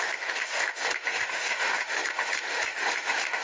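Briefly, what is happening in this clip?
Audience applause.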